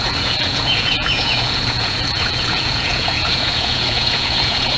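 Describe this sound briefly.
Steady trickling water.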